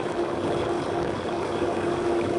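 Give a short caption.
Bolinder Munktell BM36 tractor's diesel engine running under way, on a test run after adjustment of its injection pump and injectors.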